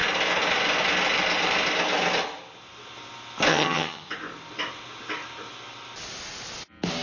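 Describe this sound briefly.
Half-inch Ingersoll Rand 2235 Titanium air impact wrench hammering on the hinge bolts of a dump truck tailgate.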